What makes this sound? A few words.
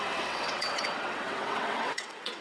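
metal tools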